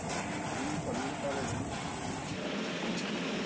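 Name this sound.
running water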